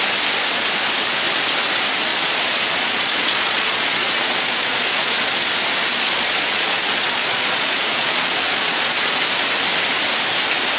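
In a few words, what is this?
rain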